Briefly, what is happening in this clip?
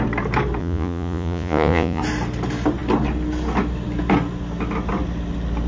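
Mini excavator's diesel engine idling steadily, with irregular clicks and knocks over it.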